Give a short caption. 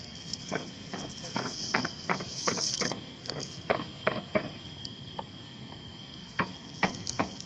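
Night insects, crickets, chirring steadily in two high bands.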